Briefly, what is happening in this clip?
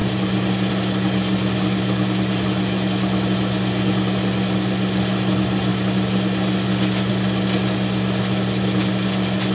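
Metal lathe running with a steady, even hum from its motor and drive, turning down a small workpiece as the carriage advances under power feed. It runs smooth and consistent, with no change in pitch.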